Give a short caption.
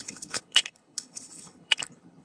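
Tape being pulled off a roll and wrapped.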